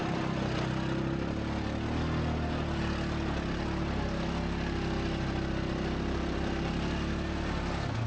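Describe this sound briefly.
Off-road side-by-side's engine running steadily as it drives along a dirt trail, its pitch shifting a little as the throttle varies.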